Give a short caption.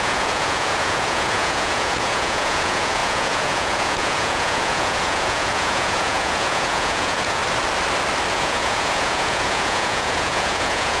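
Steady rushing water, a loud even wash of sound that never lets up.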